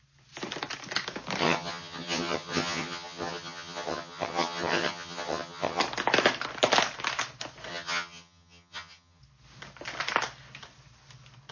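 A plastic bag of chips crinkling and crunching as a person sits down on it. There is a dense run of crackles for several seconds, then scattered crackles with one more burst near the end.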